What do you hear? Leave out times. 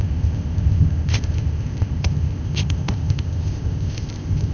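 Flat pry bar scraping and clicking against gritty asphalt shingles as it is worked under a lifted three-tab shingle.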